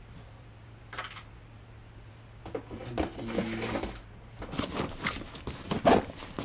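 Handling noises as things are moved and a backpack is opened by hand: scattered rustles, clicks and light knocks. They are sparse at first and come thick and fast over the last couple of seconds.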